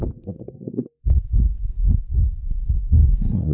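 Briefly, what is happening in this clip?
Amplified human heartbeat.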